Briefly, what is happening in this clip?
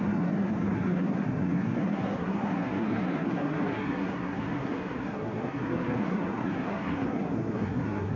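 Monster truck engines running hard through a side-by-side race, a loud steady drone that swells and eases, with bursts of a voice over it.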